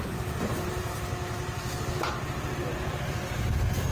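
An engine running with a steady, fast-pulsing low rumble and a faint steady hum, with one sharp click about two seconds in.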